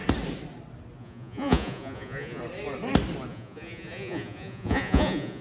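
Boxing gloves punching focus mitts in sharp smacks. There is a quick run of three right at the start, single hits about one and a half and three seconds in, and two more in quick succession near the end.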